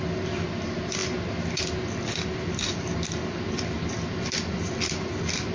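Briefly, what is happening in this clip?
Hand pepper grinder being twisted to crack black peppercorns.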